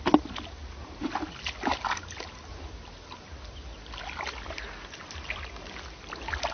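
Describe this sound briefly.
Shallow muddy water splashing and sloshing as hands scoop and grope through it, in irregular small splashes.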